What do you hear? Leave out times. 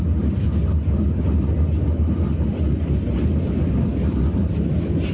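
BKM-60102 tram running along the track: a steady low rumble, with a few faint clicks from the wheels and rails.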